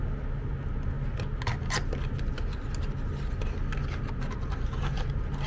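Cardboard glue box being handled and opened: rubbing and scraping of the card, with a couple of sharp clicks about one and a half seconds in, then the two glue tubes sliding out of the box near the end.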